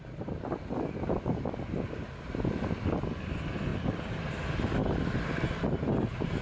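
1988 GMC High Sierra flatbed truck's 366 cubic-inch V8 gas engine running as the truck moves slowly, with an uneven, fluctuating level.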